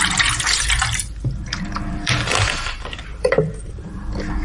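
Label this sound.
pouring water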